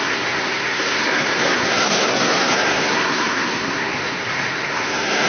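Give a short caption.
Sea waves washing in and drawing back, rising and falling in about seven swells of noise.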